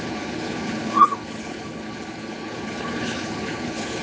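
Steady low rumbling background noise, with one short chirp-like squeak about a second in that rises and then falls in pitch.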